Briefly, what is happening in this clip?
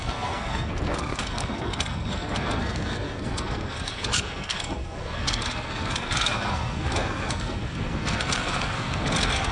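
Enduro motorcycle ridden over rough terrain, its engine running under heavy wind buffeting on the camera microphone, with frequent knocks and clatter throughout.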